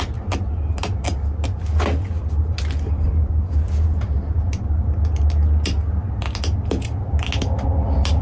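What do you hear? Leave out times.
Pressure flaking the edge of a Flint Ridge flint point with a hand-held flaker.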